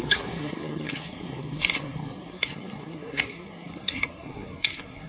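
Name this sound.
bicycle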